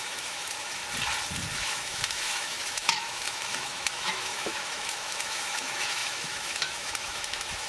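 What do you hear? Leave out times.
Chopped onions sizzling steadily as they fry in hot oil in a steel karahi, with a few sharp clicks now and then.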